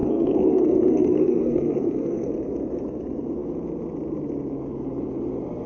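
Radio-controlled scale crawler trucks' electric motors and geared drivetrains whirring as they crawl, louder about a second or two in and then easing off.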